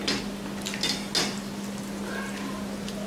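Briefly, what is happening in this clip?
Wet eating sounds: a ripe mango squeezed and mashed into rice by hand on a steel plate, with chewing and scattered short lip-smacking clicks, over a steady low hum.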